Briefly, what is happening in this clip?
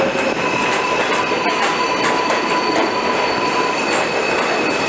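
New York City subway train running through the elevated station with steady rail noise and wheel clatter.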